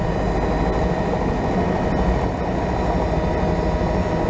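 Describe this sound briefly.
Helicopter engine and rotor heard from inside the cabin.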